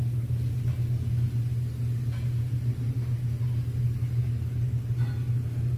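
A steady low hum, over faint sizzling of pork belly and octopus on a Korean barbecue grill plate. Metal tongs click lightly twice.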